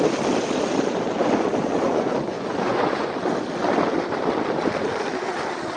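Wind on the microphone with the rush of sea waves on the beach, an even noise that swells and eases a little.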